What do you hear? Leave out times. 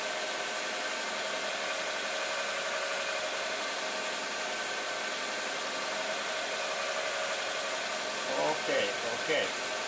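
Car engine idling steadily, heard from beneath the car: an even hum with a held tone.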